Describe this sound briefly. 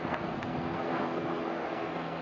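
An engine running steadily, a low multi-toned hum under a loud rushing noise.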